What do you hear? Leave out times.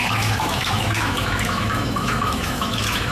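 Wet ground curry-leaf paste being squeezed by hand in a plastic strainer, its green juice trickling and dripping into a steel bowl below, with a steady wet crackle of many small clicks and splashes.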